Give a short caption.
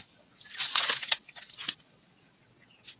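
Dodos, a chisel on a long pole, striking and cutting into oil palm frond bases.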